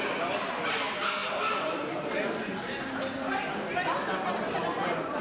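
Bull terriers barking and yipping amid the steady chatter of a crowd in a large hall.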